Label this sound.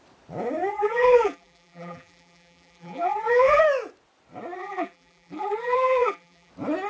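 dog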